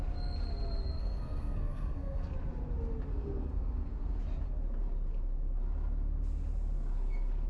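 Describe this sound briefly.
Volvo B7 double-decker bus's diesel engine running steadily on the move, heard from inside the passenger saloon as a deep drone.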